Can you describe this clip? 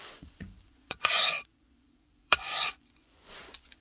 Scraping Wood v2
Just someone scraping wood
brush, brushing, grinding, pull, scraped, wood